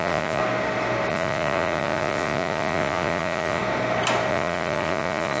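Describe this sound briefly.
Residential gas furnace's inducer draft motor running steadily with a constant whine, building the draft that the pressure switch senses.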